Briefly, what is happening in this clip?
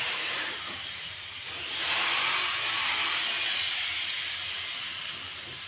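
A handheld tool running against a speedboat's hull in two long spells, a loud hiss with a thin high whine that rises as each spell starts and drops as it ends.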